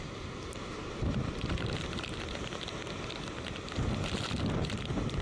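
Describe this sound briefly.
Hurricane winds gusting hard and buffeting the microphone over a steady hiss of wind and rain.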